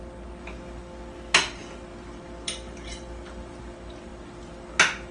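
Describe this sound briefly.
Forks and knives clinking and scraping against plates as roast chicken is cut and eaten, a few sharp clinks standing out.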